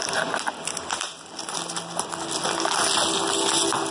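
Plastic shrink wrap crinkling and crackling as it is torn and peeled off a Blu-ray case, with a few sharp clicks from handling the case.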